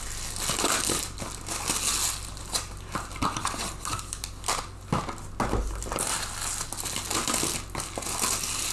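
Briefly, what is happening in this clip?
Paper packing filler crumpling and box wrapping tearing as sealed trading-card hobby boxes are unpacked one after another, an uneven run of crinkles, rips and sharp crackles.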